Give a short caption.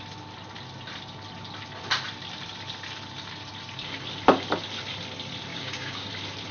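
Restaurant kitchen work: dishes, pots and utensils clinking and knocking now and then.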